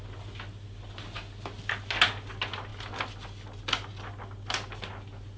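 A printed sheet of paper being handled: a few short rustles and light knocks, the loudest about two seconds in, over a steady low hum.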